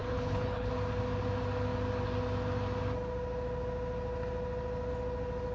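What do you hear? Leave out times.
LG F13D9NC front-loader in its final spin.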